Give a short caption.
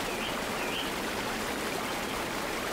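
Steady faint hiss of background noise from an open microphone.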